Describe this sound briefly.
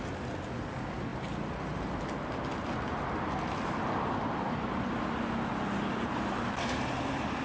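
City road traffic: a steady wash of car, van and truck engine and tyre noise.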